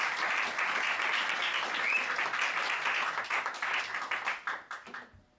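Audience applauding, a dense clatter of many hands that dies away about four and a half seconds in.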